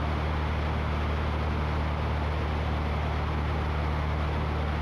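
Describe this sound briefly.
Small aircraft in flight: a steady low engine drone with an even rush of air noise over it.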